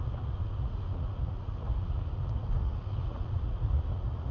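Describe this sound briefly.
Steady low rumble of a car driving on a wet city street, heard from inside the cabin: engine and tyre noise with a light hiss from the wet road.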